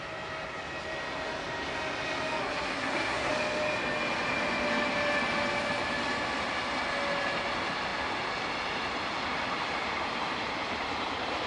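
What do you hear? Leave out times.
Freight train with an EF210 electric locomotive passing.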